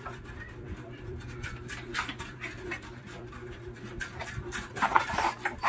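Cardboard box and packaging of a small solar panel being handled and pulled open: scattered scrapes, taps and rustles, with a louder stretch of rustling near the end.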